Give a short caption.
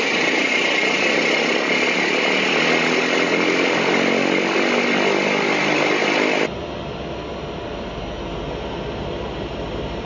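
Pratt & Whitney PT6 turboprop engine of a Cessna 208 Caravan starting.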